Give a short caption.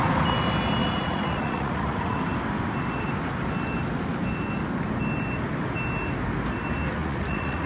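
XCMG QY12 truck crane's engine running.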